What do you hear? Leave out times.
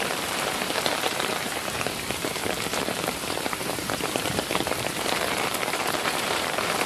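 Heavy rain pouring down onto pavement and a wet road: a steady, dense hiss of falling drops.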